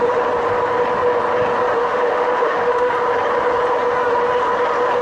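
2018 RadRover e-bike's geared hub motor whining at a steady pitch while cruising, over a haze of road and wind noise.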